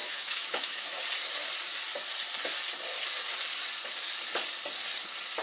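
Diced potatoes, onion and tomato sizzling in hot oil in a pot as they are fried, stirred with a wooden spoon, with a few soft knocks and scrapes of the spoon against the pan.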